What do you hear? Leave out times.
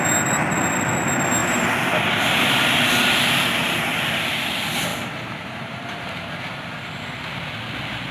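Loaded heavy cargo truck's diesel engine pulling steadily up a steep hairpin bend.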